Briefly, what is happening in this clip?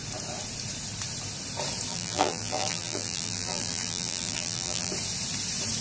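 Chopped onion frying in hot oil in a nonstick pan. The sizzle starts suddenly as the onion goes in and grows gradually louder as the oil heats.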